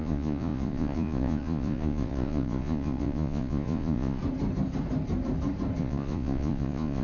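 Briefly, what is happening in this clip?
A moving steam train heard from the open end platform of a coach coupled to the front of Strasburg Rail Road's No. 90, a 2-10-0 steam locomotive: a steady loud rumble and clatter of wheels on the track.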